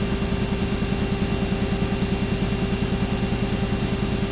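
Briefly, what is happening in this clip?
Steady low mechanical hum with a fast, even flutter and a faint hiss. It does not change with the picture, so it is noise on the film transfer rather than sound from the scene.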